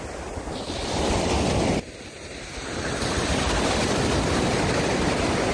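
Waves breaking on a shingle beach, with wind buffeting the microphone. The surf swells, cuts off abruptly about one and a half seconds in, then builds again into a longer wash that slowly fades.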